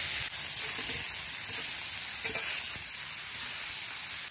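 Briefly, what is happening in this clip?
Beef smash-burger patties sizzling on a hot flat-top griddle.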